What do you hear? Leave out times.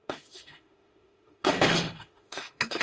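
Kittens hopping, pouncing and landing in play: about five short thuds and scuffles.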